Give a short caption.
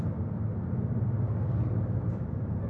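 Vehicle engine and road noise heard from inside the cabin while driving. It is a steady drone whose engine pitch shifts up and down several times.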